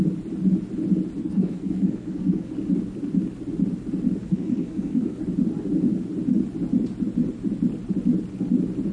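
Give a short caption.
Fetal heart monitor's Doppler speaker putting out the baby's heartbeat as a fast, even, low whooshing pulse during labor.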